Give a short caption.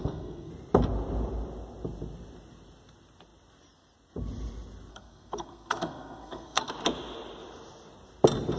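Metal push bar and latch hardware of a wooden double door being pushed and rattled, giving repeated clunks, knocks and thumps in about four bouts with quieter lulls between; the door stays shut.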